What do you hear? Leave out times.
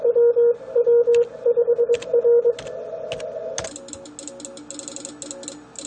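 Morse code (CW) from an Icom IC-756PRO III shortwave transceiver on 10 metres: a mid-pitched keyed tone beeping in dots and dashes.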